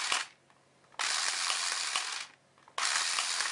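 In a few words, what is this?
toy gun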